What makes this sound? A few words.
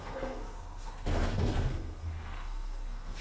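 elevator door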